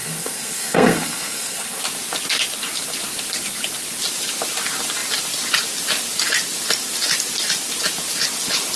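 A domestic cat chewing on a baby rabbit, with irregular sharp crunches of small bones. One loud thump about a second in is the loudest sound.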